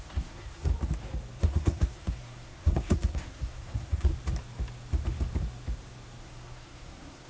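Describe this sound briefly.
Computer keyboard typing: short bursts of keystrokes as numbers are entered and Enter is pressed, cell after cell, over a faint steady low hum.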